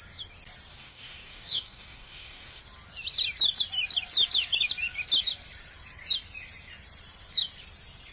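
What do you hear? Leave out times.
Lombok yellow white-eye (kecial kuning) singing.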